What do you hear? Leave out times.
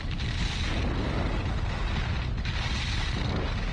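Wind buffeting the microphone of a camera skiing downhill, a steady low rumble.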